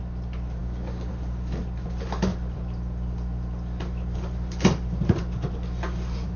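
Cardboard shipping box being opened by hand: the packing tape slit and the flaps pulled back, giving a few sharp scrapes and knocks, the loudest about five seconds in. A steady low hum runs underneath.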